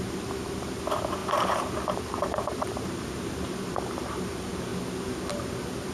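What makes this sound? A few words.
cat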